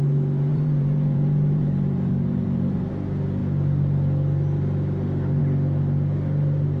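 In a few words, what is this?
car engine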